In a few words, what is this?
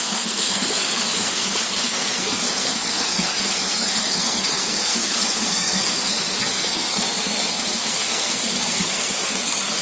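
stream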